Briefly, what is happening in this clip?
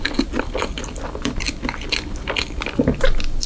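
Close-miked chewing of soft whipped-cream sponge cake, with many sharp wet mouth clicks scattered throughout.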